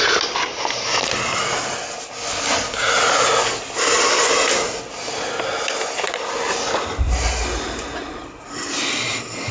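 A person climbing down a narrow stone shaft: audible breaths and the scuffing of clothes and shoes against the rock walls, with a few sharp knocks, two of them about six seconds in, and a low thump soon after.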